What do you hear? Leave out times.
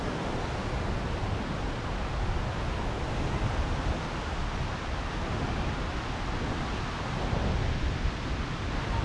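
Steady rushing of a waterfall in heavy flow, mixed with wind buffeting the microphone.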